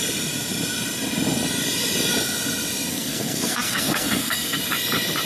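Handheld GrillBlazer propane torch firing a steady hissing flame against a refrigerator door. About three and a half seconds in, a man's voice breaks in with a quick run of short sounds over the hiss.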